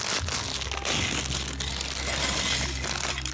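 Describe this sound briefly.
Lego set packaging being opened.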